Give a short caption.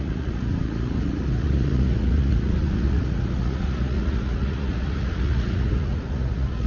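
Busy city-boulevard traffic: a steady rumble of cars and other road vehicles running past.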